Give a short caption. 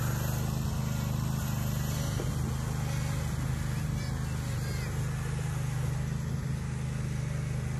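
Small gasoline engine on a homemade tracked vehicle running steadily as it drives over a dirt slope.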